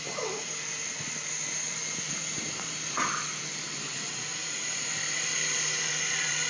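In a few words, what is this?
RC helicopter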